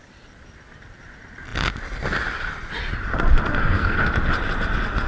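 Snow tube sliding off over packed snow: after a near-silent start there is a knock, then a scraping hiss that grows louder.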